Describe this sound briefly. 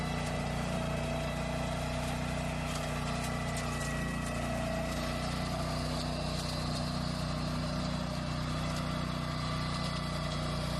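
Walk-behind two-wheel tractor with a front flail mower, its small single-cylinder petrol engine running steadily under load as it cuts through tall grass.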